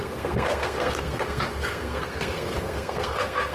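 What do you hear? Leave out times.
Irregular light knocks, taps and rattles from pets playing with a toy hanging from a door: the toy knocking against the door, with paws and claws on the floor.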